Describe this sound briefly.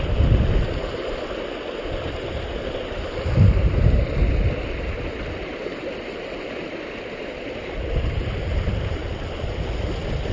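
Small shallow creek running over rocks, a steady rushing hiss, with wind rumbling on the microphone now and then.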